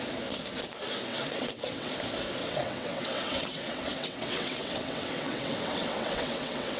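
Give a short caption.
Boxing gym sparring sounds: irregular sharp hits and scuffs, from gloves and footwork, scattered over a steady room noise.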